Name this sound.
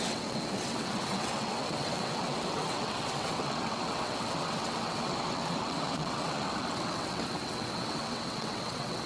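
ambient noise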